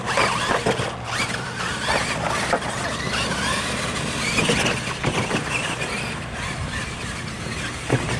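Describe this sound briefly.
Radio-controlled monster trucks racing on dirt: a high, wavering whine from their electric motors and drivetrains that rises and falls with the throttle, with several sharp knocks as the trucks hit and land off the wooden ramps.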